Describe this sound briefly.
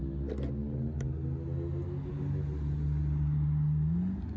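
Sports car engines accelerating away one after another, their pitch climbing and dropping back at each upshift through the gears.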